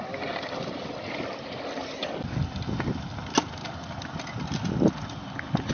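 Cross-country mountain bikes rolling past on loose, stony dry dirt, tyres crunching with scattered sharp clicks. Wind rumbles on the microphone from about two seconds in.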